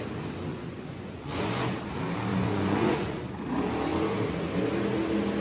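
Monster truck engines revving, the engine note rising and falling with surges of louder noise about one and a half and two and a half seconds in.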